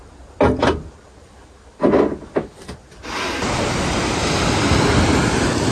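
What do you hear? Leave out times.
Coffee poured from an aluminium moka pot into a ceramic mug, with a couple of short knocks as the pot and mug are handled.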